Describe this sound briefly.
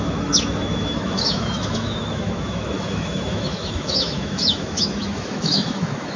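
Small birds chirping.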